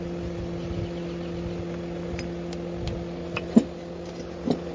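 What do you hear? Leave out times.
Steady hum of a running electric motor, with a few short metal knocks and clinks of tongs and tools against the anvil.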